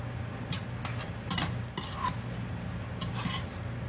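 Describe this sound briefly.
A slotted spoon stirring pork in tomato sauce in a stainless steel pot, scraping and clicking against the pot's sides and bottom.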